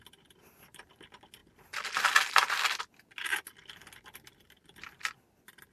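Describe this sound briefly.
Hand assembly of aluminium CNC parts: small metal parts and screws clinking, tapping and being handled.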